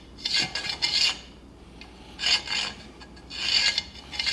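A marking tool scratching along the edge of a speed square on a steel plate held in a vise, scribing a cut line in several short strokes.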